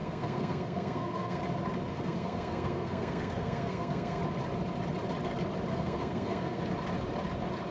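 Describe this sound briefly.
Kubota DC-105X combine harvester running steadily as it cuts rice, its diesel engine and working machinery giving a continuous mechanical drone.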